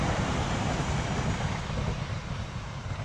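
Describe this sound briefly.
A General Electric diesel-electric locomotive hauling passenger coaches approaches with its engine rumbling louder, working up the grade.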